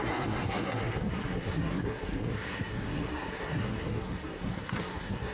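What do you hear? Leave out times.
Hawker 800XP business jet taxiing, its two Honeywell TFE731 turbofan engines running steadily at low taxi power.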